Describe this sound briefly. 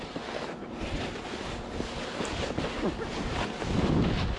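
Wind rushing over the microphone with a snowboard sliding over the snow.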